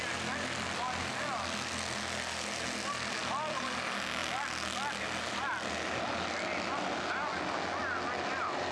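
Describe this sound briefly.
A pack of Bandolero race cars with small single-cylinder Briggs & Stratton engines running flat out around a short oval, a steady loud buzz with short rises and falls in pitch as cars pass and lift for the turns.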